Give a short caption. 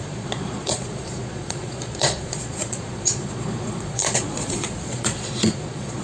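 Tarot cards being turned over and set down one at a time, as the deck is counted card by card.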